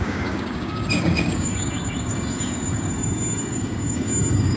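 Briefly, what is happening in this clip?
A diesel refuse-collection lorry runs as it drives off along the street, growing fainter as it moves away.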